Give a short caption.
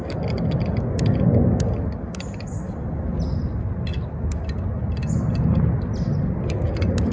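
A 1947 Lister CS 6/1 single-cylinder stationary diesel engine running slowly at about 250 RPM.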